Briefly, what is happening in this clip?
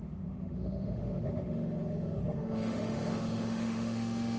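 Engine and road noise heard inside the cab of a Ford moving truck on the move.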